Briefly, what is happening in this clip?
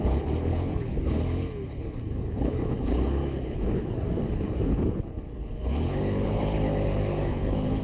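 Off-road vehicle engines running continuously.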